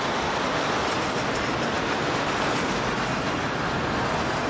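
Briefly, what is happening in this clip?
Freight train of autorack cars rolling past: a steady rush of steel wheels on rail with light clicking.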